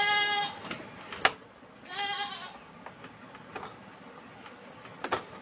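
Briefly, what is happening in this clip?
A goat bleating again and again.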